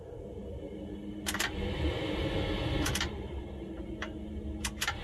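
Electrolux RV range hood fan running with a steady whoosh that grows louder in the middle and then eases, while its push buttons click four times as the speeds are switched.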